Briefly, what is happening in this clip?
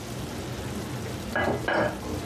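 Bulgur pilaf simmering in an enamelled cast-iron pot, a steady low bubbling hiss.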